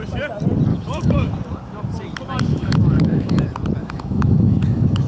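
Indistinct calls and talk from footballers and spectators around the pitch, with wind buffeting the microphone in repeated low rumbles.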